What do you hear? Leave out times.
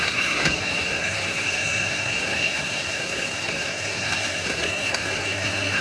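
Electric saw-sharpening machine running steadily, its grinding wheel dressing the teeth of a 1 m diameter circular saw blade with a constant hum and a high whine.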